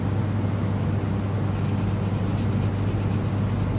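Coloured pencil shading on paper in quick, short back-and-forth strokes, over a steady low hum.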